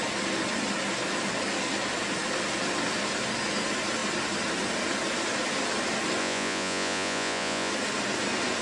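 Steady background hiss and hum, even throughout, with no distinct knocks or clicks.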